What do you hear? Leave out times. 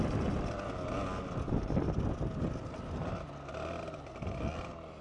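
Supermoto's engine running under way, with heavy wind buffeting on the bike-mounted microphone. The engine pitch rises and falls.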